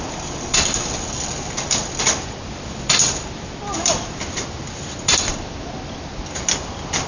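Airsoft guns firing single shots, a scattered run of sharp clicking pops at irregular intervals, a few louder than the rest.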